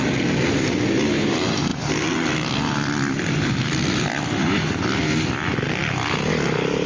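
Several motocross dirt bikes racing, their engines revving up and down over one another. Near the end one bike comes closer and its engine grows louder.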